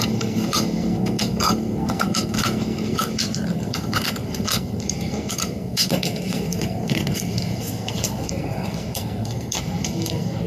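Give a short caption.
Scissors snipping around an empty plastic Yakult bottle.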